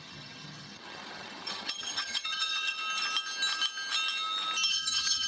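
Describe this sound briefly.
An even rushing noise.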